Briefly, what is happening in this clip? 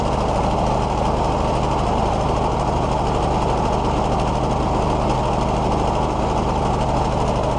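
Two-stage snowblower's small engine being pull-started.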